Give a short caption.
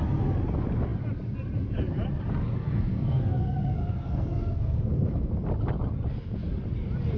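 Roller coaster train running backwards along its track: a steady deep rumble with wind buffeting the on-ride microphone, and faint rider voices above it.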